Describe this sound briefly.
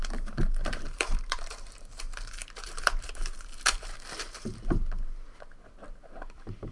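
Plastic wrapping being torn off a new box of trading cards and crinkled in the hands, a dense run of irregular crackles and snaps.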